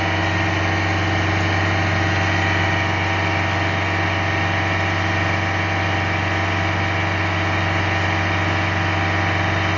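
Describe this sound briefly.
Large military wrecker's diesel engine idling steadily, a constant low hum.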